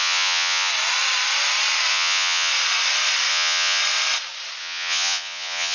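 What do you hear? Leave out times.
Multi-engine modified pulling tractor's supercharged engines running at full throttle under load down the pull track, loud and steady with a wavering pitch.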